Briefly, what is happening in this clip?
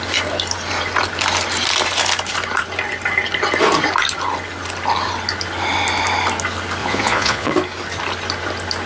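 Wet eating sounds and bathwater in a tub: many short sharp clicks and small drips and splashes as a chocolate bar is chewed and bathwater moves, over a faint steady low hum.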